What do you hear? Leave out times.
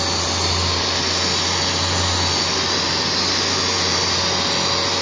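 Kärcher carpet-cleaning machine running with a steady vacuum-motor noise.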